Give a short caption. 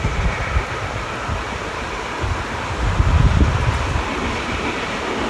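Distant steam locomotive working hard up a steep grade.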